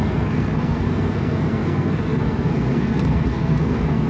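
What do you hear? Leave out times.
Steady low rumble of road and engine noise inside a moving car's cabin.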